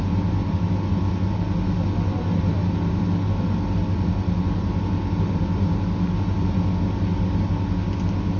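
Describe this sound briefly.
A steady low hum throughout.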